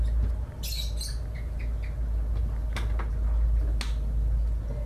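Handling noise at a glass-fronted wooden snake cage: a short high squeak about a second in, then sharp clicks near three and four seconds, over a steady low rumble.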